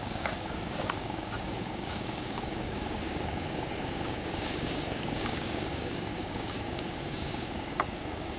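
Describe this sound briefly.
Aster K4 gauge 1 live-steam locomotive running under load, its exhaust and steam hiss blending into a steady rush, with a few sharp clicks along the way.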